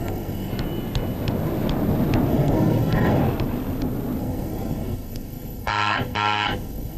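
Electric doorbell buzzer rung twice: two short, loud buzzes about half a second apart, near the end. Before them there is a low street rumble.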